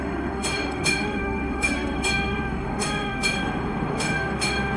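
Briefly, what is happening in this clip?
Level-crossing warning bell ringing with a steady run of struck, decaying strokes.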